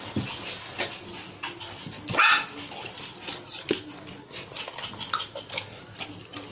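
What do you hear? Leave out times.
A dog barking in about ten short, sharp single barks, spaced irregularly with some in quick pairs.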